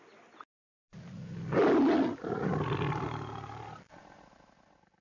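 Lion roaring: one long roar that starts about half a second in, swells quickly to its loudest, then fades away over about three seconds.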